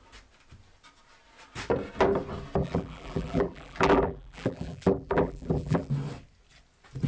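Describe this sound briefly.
A weathered plank and a split birch log set down and shifted on a wooden workbench: knocks and scraping of wood on wood. The sounds come in two busy spells.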